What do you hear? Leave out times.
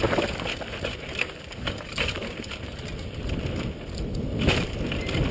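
Mountain bike riding fast down a dry dirt trail: wind on the microphone and tyres running over dirt and stones.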